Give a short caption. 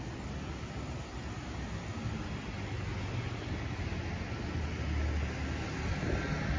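Road traffic: a steady street hum.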